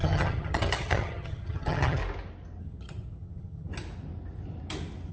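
Kick starter of a vintage motorcycle stamped down twice, each kick a heavy thump with a clatter as the engine turns over, about half a second and one and a half seconds in. The engine does not catch; a few light clicks follow.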